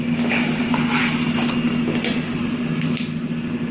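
Paper pages of a book being leafed through quickly: soft rustles and a few sharp flicks, the loudest just past two and a half seconds in, over a steady low hum.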